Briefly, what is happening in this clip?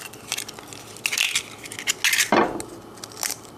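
Frying in oil in a nonstick pan: first scattered sharp clicks and knocks.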